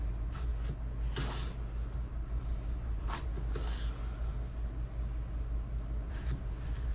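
Kitchen knife cutting a tomato on a wooden cutting board, with a few scattered sharp knocks of the blade against the board. Under it runs a steady low hum, louder than the knife.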